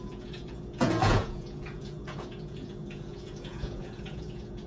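A large aluminum stockpot is set down on a gas stove with a single clank about a second in. Under it runs a steady low hum.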